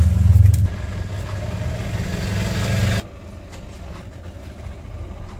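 Steady low mechanical hum, like a motor running, with a few faint ticks at the start. It drops sharply in level about half a second in and again nearly three and a half seconds in.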